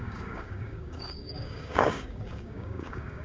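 Footsteps on a path, with a brief high thin tone a little over half a second in and one short, louder noise about one and a half seconds in.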